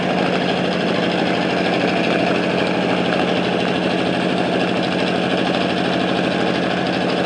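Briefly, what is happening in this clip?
An engine running steadily at idle, an even, unchanging hum.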